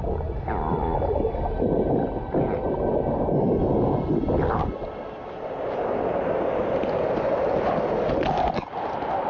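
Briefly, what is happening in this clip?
Waterfall water pouring and splashing straight onto the camera, a loud, muffled rushing with a heavy low rumble.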